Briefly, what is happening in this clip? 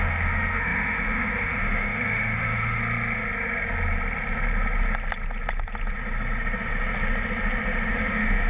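Suzuki GZ250 single-cylinder motorcycle engine running steadily while riding on the road, with wind rushing over the handlebar-mounted camera. The engine note shifts a couple of times with the throttle.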